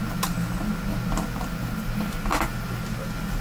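Light clicks and taps from a monitor's circuit board and a screwdriver being handled, the sharpest a quick double click a little under two and a half seconds in, over a steady low hum.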